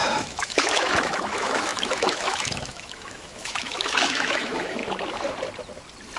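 Water splashing and lapping around a small boat on a river. The splashing swells twice, near the start and again about three and a half seconds in, with a few light knocks.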